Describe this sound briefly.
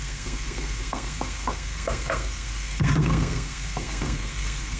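Chopped green pumpkin sizzling as it fries in hot oil in a non-stick wok, a steady sizzle under the clicks and scrapes of a wooden spoon tipping the pieces in and stirring them.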